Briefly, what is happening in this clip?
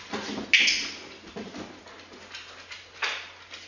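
Black Labrador's paws and claws clicking and scrabbling on a hardwood floor as it runs for a toy and back, with several knocks.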